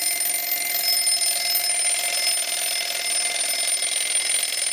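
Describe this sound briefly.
Antique Junghans mantel alarm clock's alarm bell ringing continuously and steadily, without a break.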